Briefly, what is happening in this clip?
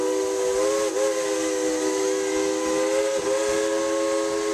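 A steam locomotive's chime whistle is held in one long blast, several notes at once.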